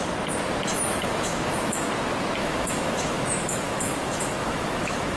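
Rainforest ambience: many short, high-pitched chirps coming irregularly, several a second, over a steady hiss, with a few faint ticks.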